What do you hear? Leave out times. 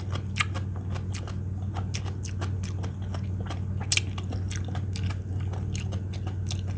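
Close-up chewing and biting of raw salad vegetables.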